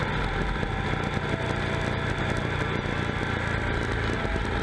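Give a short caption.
Yamaha XT1200Z Super Ténéré's parallel-twin engine running steadily at cruising speed, under constant wind and road noise.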